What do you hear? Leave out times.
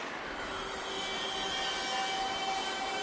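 Toei 5300 series train's GTO-VVVF inverter whining as the train starts to pull away.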